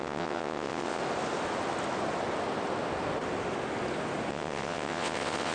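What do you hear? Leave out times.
Ocean surf washing onto a beach.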